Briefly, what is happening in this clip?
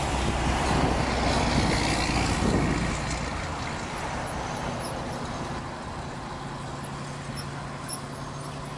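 1928 Plymouth gasoline locomotive's engine running steadily with a low hum as it hauls narrow gauge passenger cars past.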